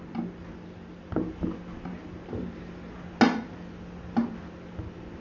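A hand pressing chicken wings into a dry flour coating on a sheet of paper: about six irregular soft taps and thuds against the table, the loudest a sharp click about three seconds in.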